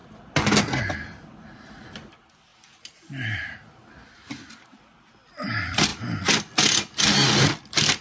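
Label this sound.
power driver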